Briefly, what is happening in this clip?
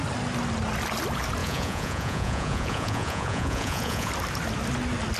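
Shallow sea water lapping at the shore with a steady low wind rumble on the microphone and a faint wavering hum beneath. A few sharp splashes or knocks stand out.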